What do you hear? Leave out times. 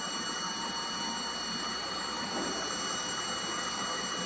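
Vibratory stress relief exciter motor running up in speed, driving the clamped workpiece toward its resonance peak: a steady mechanical noise with several fixed high-pitched whines.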